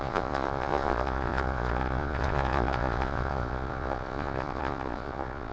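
Off-road vehicle heard from inside its cabin while crawling over a rough, rutted track: a steady engine and tyre rumble with scattered knocks and rattles, the low rumble easing after about four seconds.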